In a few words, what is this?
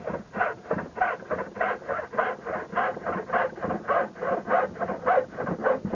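hacksaw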